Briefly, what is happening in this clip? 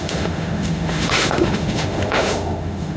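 Metal bicycle parts clinking and knocking as a GT bike frame and handlebar are handled and worked on with gloved hands. Irregular sharp clicks.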